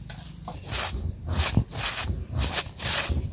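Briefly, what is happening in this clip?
Dry coriander seeds poured into a steel pan with a brief rustling rush.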